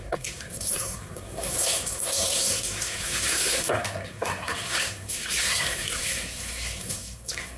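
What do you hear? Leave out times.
Water sloshing and dripping in a plastic washbasin as rubber-gloved hands scrub a laptop.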